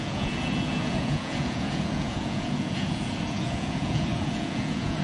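Steady low rumble of busy street noise, with a few faint clicks near the start.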